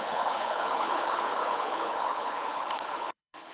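Steady rushing outdoor background noise, with one sharp click about two and a half seconds in; the sound cuts out abruptly shortly before the end.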